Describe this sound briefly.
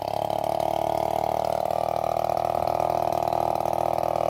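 Stihl chainsaw ripping lengthwise through a coconut palm trunk.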